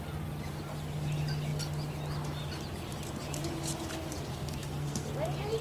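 Chihuahuas' claws clicking on a hard floor as the dogs move about, irregular light ticks over a steady low hum.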